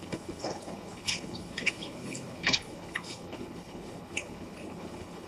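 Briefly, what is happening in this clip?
A person chewing and eating chicken pieces by hand, with scattered wet mouth smacks and soft clicks.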